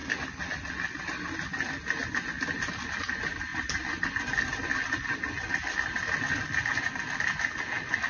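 Two battery-powered toy train engines running along plastic track, a faint, steady motor whine.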